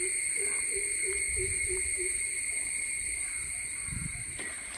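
Steady high-pitched drone of insects in the scrub. Over it, in the first two seconds, comes a run of about eight short, low hooting call notes, and some of the insect tones drop out about four and a half seconds in.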